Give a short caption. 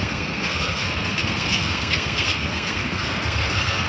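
Freight train's empty double-stack well cars and tank cars rolling past on the rails, a steady rushing noise with some clicks from the wheels.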